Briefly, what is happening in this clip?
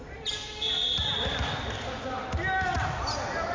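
Indoor volleyball play in a school gym.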